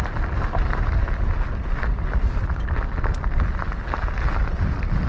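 Steady wind rumble on the microphone with constant clicking and rattling from a fat bike riding over ice and snow on studded tyres. It starts abruptly just after the beginning.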